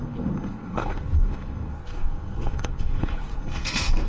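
Footsteps on gravel, a handful of uneven steps, over a low steady hum.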